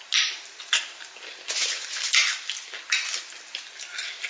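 Wet eating sounds from a sauce-covered seafood boil: sticky fingers pulling apart seafood and a corn cob, with short smacks and crackles, about a dozen scattered through.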